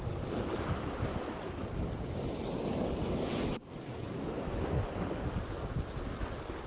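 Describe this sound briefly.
Surf washing over shoreline rocks, with wind buffeting the microphone.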